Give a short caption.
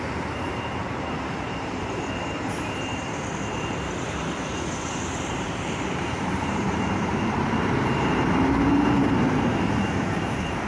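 Intercity coaches' diesel engines running and moving past, over a bed of road traffic noise, swelling louder a few times as vehicles go by.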